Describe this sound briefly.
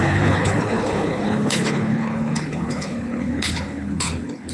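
Scattered metallic clicks and clinks of an Allen key working the screws at the joint of a steel stand's base.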